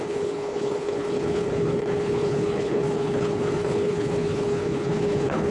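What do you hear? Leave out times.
Grizzly G0513X2BF 17-inch bandsaw running steadily with a 1-inch bimetal blade.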